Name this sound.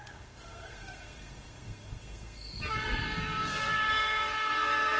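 train horn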